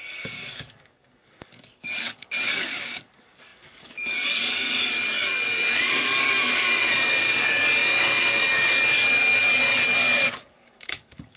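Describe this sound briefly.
Power drill driving a coarse-thread screw into wood: a few short spurts of the motor.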